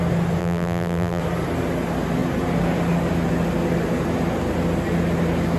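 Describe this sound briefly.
Steady low hum over an even rushing noise from an electric train standing at the platform with its doors open, its onboard equipment running.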